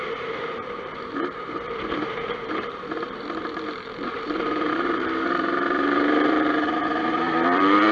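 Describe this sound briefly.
Dirt bike engine running hard on a trail ride.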